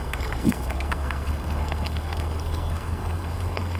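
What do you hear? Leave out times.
Dogs chewing and eating cooked cow ear.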